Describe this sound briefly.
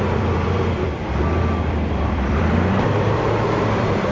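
Backhoe loader's diesel engine running steadily under load as its front shovel pushes and scoops dirt, its low engine note shifting a little as it works.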